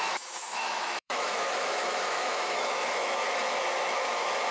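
Electric oil transfer pump running steadily, pumping heating oil from the old tank into barrels. The sound drops out for an instant just over a second in.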